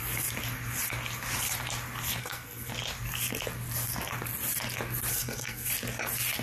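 A mixed-breed dog licking a person's bare foot and toes: faint, irregular wet smacking and lapping clicks, a few a second, with one sharper smack a little before the end.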